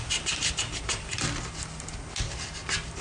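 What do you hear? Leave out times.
Playing cards being slid and worked between a Samsung Galaxy S7 edge's metal frame and its glass panel: scratchy scraping and frequent small clicks of card and fingers against the phone.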